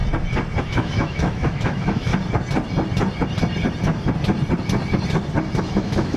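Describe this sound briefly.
Ex-GWR steam locomotive working a passenger train: a fast run of exhaust beats.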